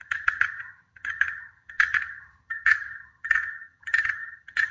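Frog guiro (croaking frog) played by rubbing a stick along the ridges of its back, giving a croak-like rasp. About seven strokes, one every 0.7 seconds or so.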